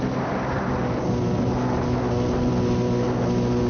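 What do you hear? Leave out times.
1993 Kawasaki 650SX stand-up jet ski's two-stroke twin running at a steady cruising throttle: a loud, even engine whine over the rush of water spray off the hull. The pitch eases down a little late on.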